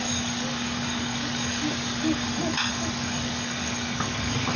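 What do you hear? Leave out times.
Steady background hum: a constant low tone over an even hiss, like a running fan or motor.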